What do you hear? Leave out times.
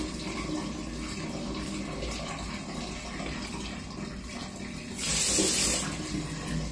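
Water spraying hard from an opened low-level supply valve beside a toilet, a steady rushing hiss, as the supply line is flushed to clear an air lock.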